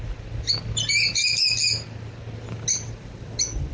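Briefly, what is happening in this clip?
Domestic cat purring, a low rumble close to the microphone, with small birds chirping over it.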